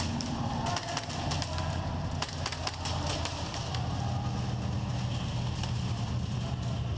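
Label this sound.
airsoft gun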